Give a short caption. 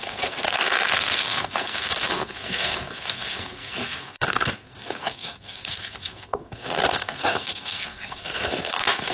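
Oven-baked dry floral foam being broken and crumbled by hand.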